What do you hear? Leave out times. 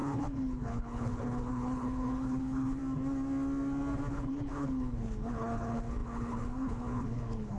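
Honda Civic rally car's four-cylinder engine heard from inside the cabin, running hard at high revs.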